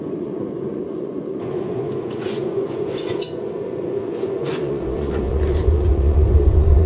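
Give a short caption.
A forge runs with a steady roar while hot steel is handled with tongs, giving metal clinks.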